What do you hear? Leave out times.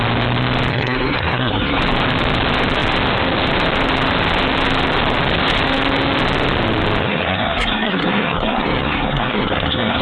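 Loud, steady hiss of an FPV model airplane's analog audio feed.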